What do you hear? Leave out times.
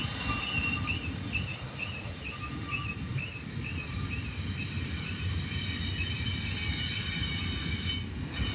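Double-stack container well cars rolling past on the rails, a steady rumble and clatter of steel wheels.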